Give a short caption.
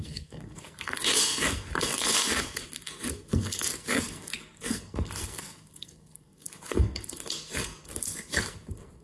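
Slime being stretched, squeezed and kneaded by hand, with wet squelches and irregular clusters of sharp crackles and pops.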